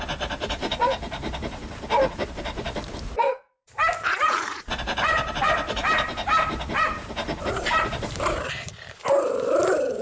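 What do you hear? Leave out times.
Dogs barking loudly in quick runs of repeated barks. The barking comes as a string of separate recordings spliced together, each starting and stopping abruptly with short gaps between them.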